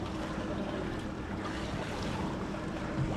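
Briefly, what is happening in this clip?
Wind buffeting the microphone and water lapping around a small fishing boat on the open ocean, with a steady low hum underneath.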